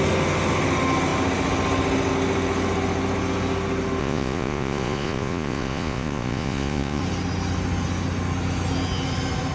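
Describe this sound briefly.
Diesel engine of a road-rail flash-butt rail-welding truck running steadily, its pitch shifting slightly over time.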